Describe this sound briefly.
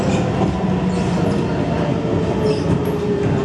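Singapore MRT train running, heard from inside the carriage: a steady loud rumble of wheels on rail with some rhythmic clacking.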